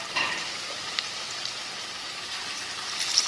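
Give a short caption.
Besan-battered potato and onion pakoras deep-frying in hot oil: a steady sizzle, with the spoon clicking against the pan now and then.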